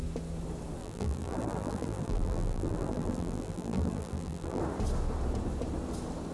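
Thunderstorm: several rolls of low thunder swelling and fading over a steady hiss of rain.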